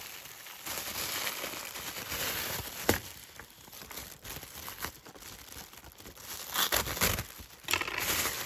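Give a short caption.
Thin plastic bag crinkling and rustling as hands work it open, with many sharp ticks.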